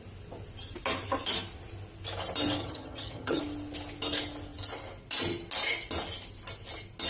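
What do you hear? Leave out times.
A metal slotted spoon scraping and clanking against an aluminium kadhai as coconut slices are stirred in a little oil.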